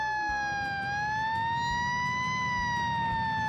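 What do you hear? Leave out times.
Fire truck siren wailing.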